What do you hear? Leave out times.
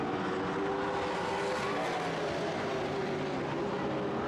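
Several race truck engines running together at a steady, loud drone, their pitch drifting up and down a little.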